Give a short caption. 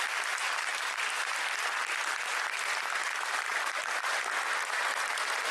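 Spectators applauding: steady, dense clapping.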